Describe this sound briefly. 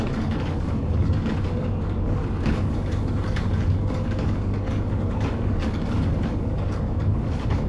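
Scania N230UD Enviro400 double-decker bus heard from on board while under way: its diesel engine and ZF Ecomat automatic gearbox running steadily, with road noise and frequent rattles and knocks from the body.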